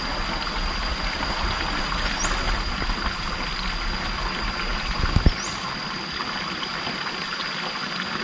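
Water trickling and running steadily into a pond, with a constant thin high-pitched whine and a short rising chirp every two to three seconds above it. One low thump about five seconds in.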